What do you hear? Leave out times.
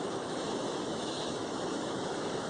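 Steady rushing noise on the microphone.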